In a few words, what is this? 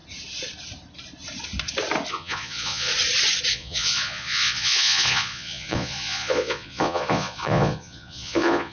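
wiping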